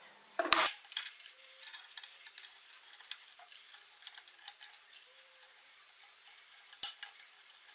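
Steel vise jaw plates being handled on a steel bench: a loud metal clatter about half a second in as one plate is set down, then light clinks and scrapes as the other is fitted against the vise jaw, with a sharp click near the end.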